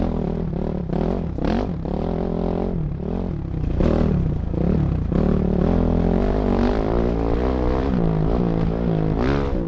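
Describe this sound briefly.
Dirt bike engine running hard along a rocky trail, revving up and easing off again and again as the rider works the throttle, with rocks and the bike clattering and knocking over the rough ground.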